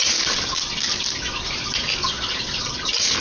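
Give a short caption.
Spine of a large knife scraped down a ferro rod to throw sparks.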